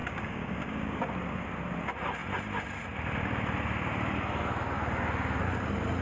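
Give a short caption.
Touring motorcycle engine heard from the rider's seat: running at low revs while rolling slowly, with some changes in pitch.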